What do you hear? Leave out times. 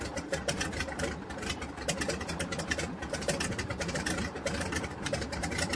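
Zlin Z-37 Čmelák's nine-cylinder radial engine idling with a steady knocking beat.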